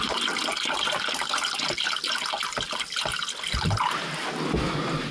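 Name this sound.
liquid pouring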